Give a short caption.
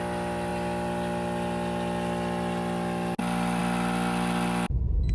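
Portable electric tyre inflator (small air compressor) running steadily as it pumps air into a punctured car tyre, with a fixed, even hum.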